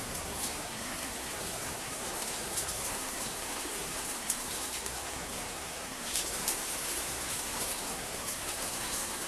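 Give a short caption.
Steady rain patter and hiss.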